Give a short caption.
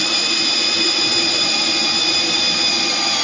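Cordless drill running continuously under load, boring through the steel side panel of a Yoder YS640 smoker: a steady motor whine whose pitch drifts slightly.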